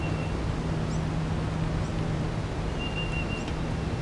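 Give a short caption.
Small songbirds calling.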